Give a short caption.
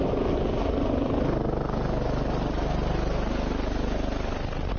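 Helicopter hovering at close range, its rotor and turbine engines running loud and steady throughout.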